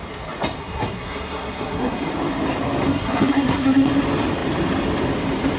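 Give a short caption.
Siemens Desiro City Class 707 electric multiple unit pulling into a station, growing steadily louder as it approaches and runs past.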